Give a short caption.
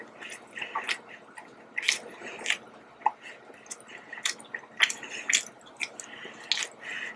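Close-up chewing of a soft yeast donut: the mouth working the dough, with frequent irregular short mouth clicks.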